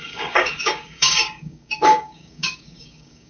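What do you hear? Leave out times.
Spatula knocking and scraping against an aluminium pressure cooker while stirring onions and tomatoes: about ten irregular clinks.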